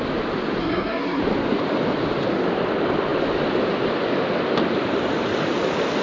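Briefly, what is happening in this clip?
Fast mountain river running over rocks.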